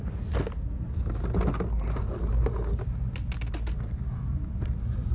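A shrink-wrapped plastic paint roller kit being handled: the wrap crinkles and the tray clicks and knocks irregularly, over a low rumble.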